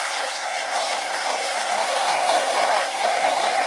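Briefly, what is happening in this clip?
Hand-cranked ice auger drilling a hole in pond ice: a steady grinding scrape of the blades cutting through the ice.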